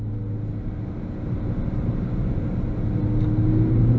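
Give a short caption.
Stock 2018 Ford Focus ST's turbocharged 2.0-litre four-cylinder heard from inside the cabin.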